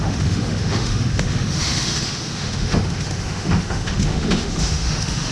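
Skewered frogs grilling over a charcoal fire: sizzling hiss and scattered small crackles and pops from the meat and embers, over a steady low rumble.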